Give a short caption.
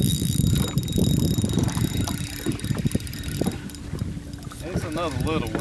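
Spinning reel being cranked while a hooked bass is fought in, a fine rapid ticking and whirring of its gears over a low rumble of wind and water.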